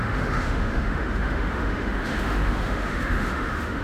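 Steady outdoor background noise: a low rumble with an even hiss over it and a few faint light ticks.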